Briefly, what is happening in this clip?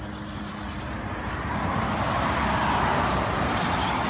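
Small electric 1/18-scale RC rock crawler, with an Xtreme 380X motor, crawling up rock. A low motor and drivetrain hum rises and falls in steps as the throttle changes.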